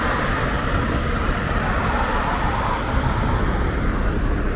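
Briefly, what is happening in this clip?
City street ambience: a steady wash of road traffic noise with no single event standing out.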